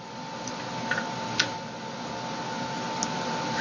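Plastic cap of a Schneider Viz ballpoint stick pen snapped on and off close to the microphone: a few faint, short clicks, the clearest about one and a half seconds in.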